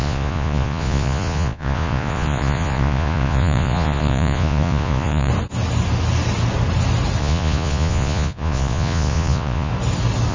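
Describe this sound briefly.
Aerosol rust-neutralizer can spraying onto rusty cast-iron parts.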